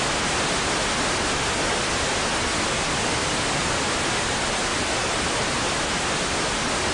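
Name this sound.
noise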